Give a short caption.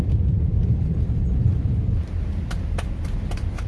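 Airliner cabin during a rough landing: a loud, steady low rumble of the aircraft on the runway.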